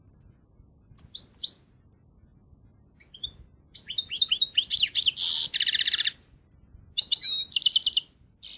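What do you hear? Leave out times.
A pet finch singing.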